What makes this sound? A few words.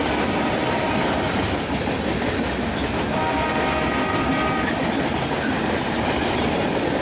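freight train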